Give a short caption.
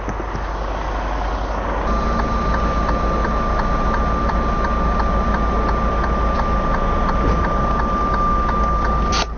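Semi-truck tractor's diesel engine running as it backs under a trailer to couple.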